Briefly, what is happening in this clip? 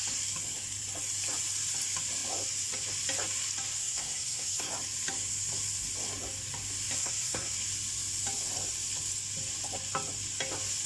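Diced meat sizzling steadily in oil in a nonstick frying pan, stirred with a wooden spatula that scrapes and taps against the pan in irregular strokes. A steady low hum runs underneath.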